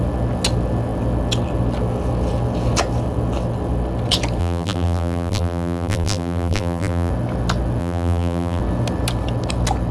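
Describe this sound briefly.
Eating sounds: chewing and hands working seafood and corn, with scattered sharp clicks and snaps of shell, over a steady low hum.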